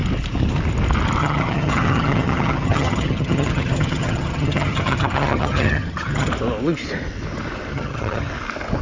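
Wind buffeting the camera microphone and knobby tyres rolling over a dirt singletrack on a moving electric mountain bike, with short knocks and rattles from the bike over bumps.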